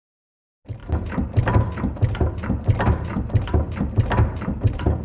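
Single-cylinder hopper-cooled hit-and-miss engine running, coming in about a second in, its valve gear and crank clattering in an even rhythm of about four ticks a second.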